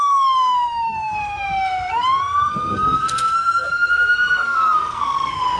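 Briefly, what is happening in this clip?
Fire department vehicle's wail siren.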